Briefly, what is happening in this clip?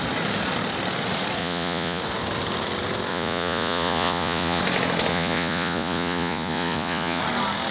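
A pack of junior racing go-karts' small engines running at race speed.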